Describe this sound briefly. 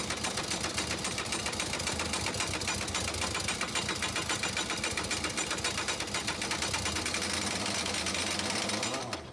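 Pneumatic air tool hammering rapidly and without a break on a semi truck's driveline yoke.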